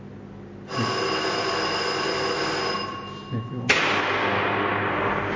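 A loud electric warning alarm rings for about two seconds. Then comes a single sharp bang, the loudest sound, as the 100 kA short-circuit fault current is applied and the trefoil cables jerk against their stainless steel cleats. The noise of the shot dies away over the next couple of seconds.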